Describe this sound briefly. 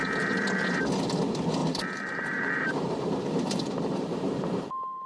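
NOAA Weather Radio emergency alert from a scanner's speaker.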